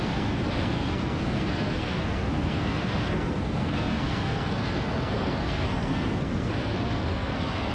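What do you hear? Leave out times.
Snowmobile engine running steadily at speed under a dense rushing noise.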